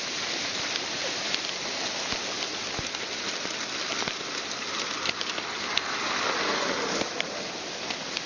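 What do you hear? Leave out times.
Hail falling steadily and hitting pavement, lawn and a car, an even hiss dotted with many sharp clicks.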